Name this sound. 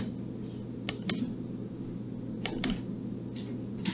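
clicks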